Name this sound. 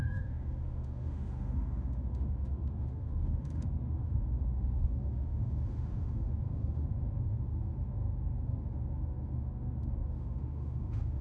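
siren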